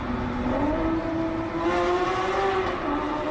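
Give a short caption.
Lamborghini engine accelerating, heard from inside the cabin.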